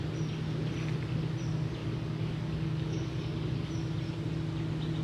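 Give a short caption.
A steady low mechanical hum from an unseen motor, with short high bird chirps repeating over it.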